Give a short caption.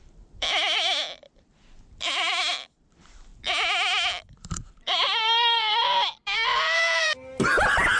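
Goat-like bleating.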